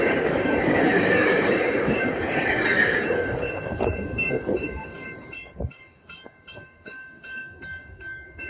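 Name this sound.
passenger train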